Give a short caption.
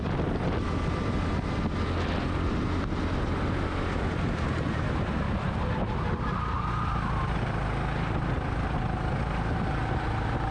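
Rental go-kart running on track, heard from an onboard camera: a steady engine drone over constant rushing noise, its pitch drifting slowly up and down.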